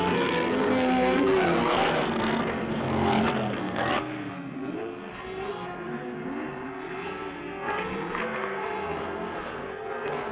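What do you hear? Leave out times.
Engines of several off-road race trucks and buggies revving up and down as they pass, several pitches rising and falling at once.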